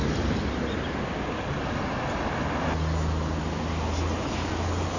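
City street traffic noise: a steady wash of passing cars, with a low hum that grows stronger about halfway through.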